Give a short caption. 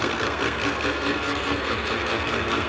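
Milling machine with a disc gear cutter cutting a tooth space into a Duralumin (aluminium alloy) gear blank.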